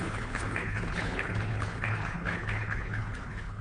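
A school string orchestra playing faintly in the background, heard as held low notes under a steady hum, with light ticking over it.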